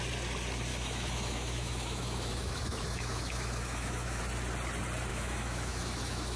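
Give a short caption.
Water from a pump-fed rock waterfall trickling and splashing over stone ledges into a koi pond, steady throughout, with a low steady hum underneath.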